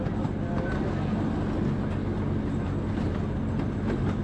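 Miniature ride-on train running along its track, heard from aboard the open coach: a steady low engine hum with scattered light clicks from the wheels and track.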